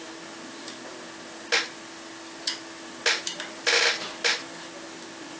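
Lock pick and tension wrench working the pins of a Thirard Trafic 6 radial pin cylinder: scattered sharp metallic clicks, with a short rattling scrape a little after three and a half seconds in and one more click near the end.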